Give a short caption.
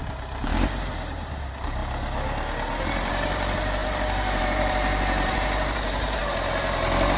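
Tractor-style engine sound running steadily.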